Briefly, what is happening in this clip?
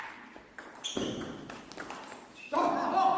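Table tennis ball clicking sharply back and forth off the bats and table in fast rallies, echoing in a large hall.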